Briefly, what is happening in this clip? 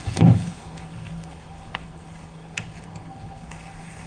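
Handling noise from a smartphone teardown.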